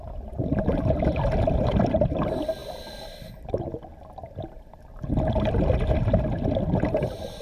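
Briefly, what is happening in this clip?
Scuba diver breathing through a regulator underwater.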